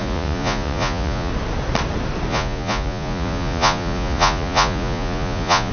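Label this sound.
bongos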